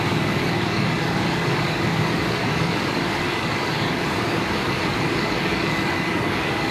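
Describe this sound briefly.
Steady, loud drone of a heavy truck engine running with a constant low hum, heard from inside the truck's enclosed cargo box.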